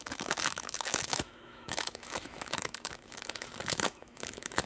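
Clear plastic card-pack wrapper being handled and pulled open by gloved hands, crinkling and tearing in bursts with short pauses, its sticky seal catching on the gloves.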